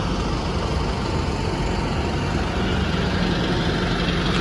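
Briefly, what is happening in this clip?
Diesel engines of large passenger coaches running as the buses pull slowly through a stop: a steady low drone with engine notes that come and go.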